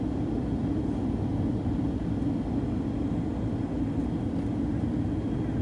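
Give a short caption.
Steady cabin noise inside a Boeing 737-900 airliner: an even rumble of its CFM56 jet engines and airflow, strongest low down, with a faint steady high tone above it.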